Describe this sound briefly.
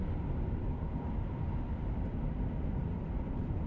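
Steady low rumble of a car driving along a road, engine and tyre noise with no change in level.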